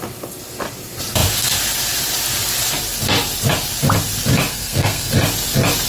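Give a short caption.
Pork curry cooking in a steel pot: a steady sizzle.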